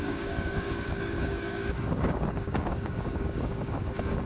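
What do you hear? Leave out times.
Yamaha V6 150 hp outboard engine running steadily at speed, with rushing wake water and wind buffeting the microphone.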